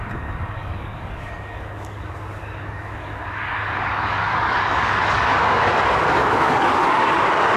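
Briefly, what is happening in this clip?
Airbus A330-300 airliner's jet engines on the runway.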